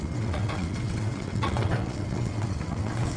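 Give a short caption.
Steady low machinery hum in a boiler test room, with a few faint taps and clicks from the test stand's handwheel and fittings being handled.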